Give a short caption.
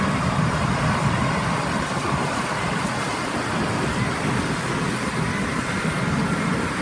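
Modified pulling tractor's engine running hard under full load as it drags a weight-transfer sled: a loud, steady engine noise.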